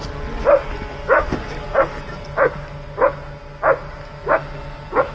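Search-and-rescue dog barking in a steady, even rhythm, about one and a half barks a second: a bark alert signalling that it has found a victim.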